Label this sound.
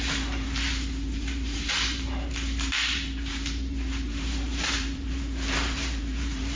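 packaging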